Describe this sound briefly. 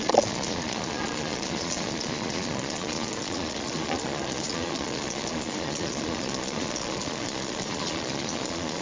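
Steady rain falling, heard as an even pattering hiss.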